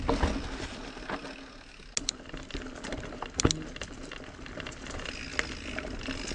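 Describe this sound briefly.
Orbea Occam full-suspension mountain bike riding down a rough dirt forest trail: tyres rolling over dirt and roots and the bike rattling, with sharp knocks over bumps.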